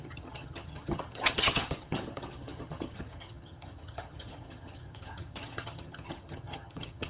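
Toy poodle's claws clicking on a hard floor as it walks and trots, a quick run of light ticks, with a louder scuffle about one and a half seconds in.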